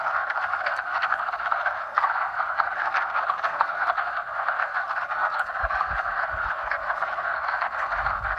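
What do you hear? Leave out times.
A dense breeding chorus of many frogs calling at once, their overlapping mating calls merging into a steady, unbroken din.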